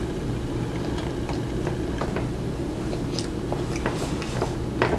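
Soft, irregular clicks and smacks of chewing, with a few sharper clicks near the end.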